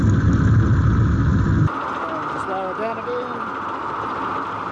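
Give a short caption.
David Brown 880 tractor converted to electric drive, running along with its PTO-driven slasher mower spinning and cutting grass: a steady, loud mechanical hum.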